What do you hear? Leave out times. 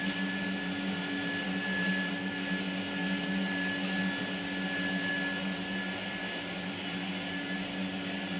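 Food-processing machinery in a tofu plant running with a steady low hum.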